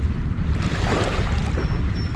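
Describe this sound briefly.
Steady wash of wind and river water along a rocky bank, with wind rumble on the microphone and a few sharp clicks and knocks.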